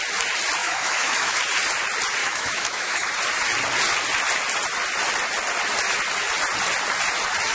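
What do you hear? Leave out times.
Audience applauding in a hall.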